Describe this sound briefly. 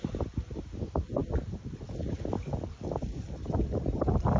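Wind buffeting the phone's microphone, a loud low rumble that comes and goes in irregular gusts.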